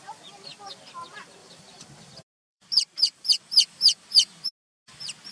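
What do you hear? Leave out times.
Baby chicks peeping.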